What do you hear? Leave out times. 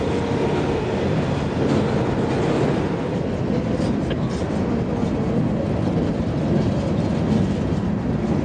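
Freight train rolling along the track: a steady rumble of cars on the rails.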